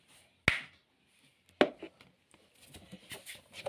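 Two sharp knocks of hard plastic and metal parts of a knapsack sprayer's spray lance being handled, about a second apart, followed by lighter scattered clicks and rubbing as the parts are worked by hand.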